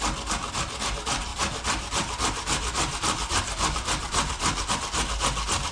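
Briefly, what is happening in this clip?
A vegetable being grated by hand on a kitchen grater.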